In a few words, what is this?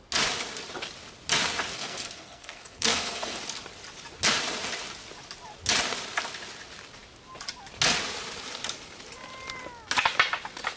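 branches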